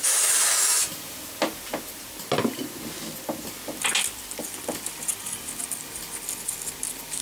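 Fixative spray hissing in a few quick puffs and then one longer spray that stops about half a second in, wetting a crocheted cotton petal to stiffen it. Faint clicks and rubbing follow as the damp piece is handled.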